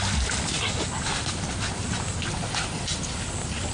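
Splashing of someone wading through shallow muddy water, dying away over the first second, then quiet outdoor background with a few faint scattered ticks.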